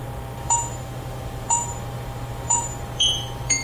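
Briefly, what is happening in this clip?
A slow run of bright, bell-like chime notes, each struck and left ringing.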